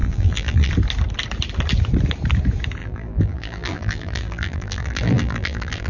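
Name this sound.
spray can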